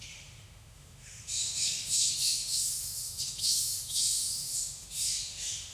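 Baby macaque screeching in a run of harsh, high squeals. They start faint, turn loud about one and a half seconds in, and come in several bouts until near the end.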